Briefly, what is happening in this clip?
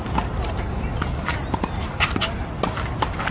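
A tennis rally on an outdoor hard court: sharp, irregular pocks of the ball off racket strings and court surface. Short distant calls and a steady low rumble lie underneath.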